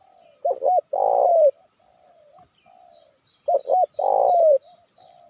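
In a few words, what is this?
dove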